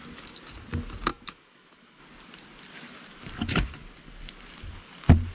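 Clicks and knocks from a scoped air rifle being handled while it is aimed up into the trees, with one sharp, loud crack and thump about five seconds in.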